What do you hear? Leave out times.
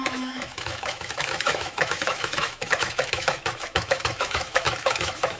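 A hand whisk beating a runny egg, sugar and melted butter mixture in a bowl: a fast, uneven run of clicks and taps of the whisk against the bowl.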